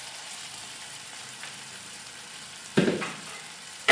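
Tomato, onion and chilli masala with chilli powder sizzling steadily in hot oil in an aluminium kadai. Two sudden louder knocks come near the end, about a second apart.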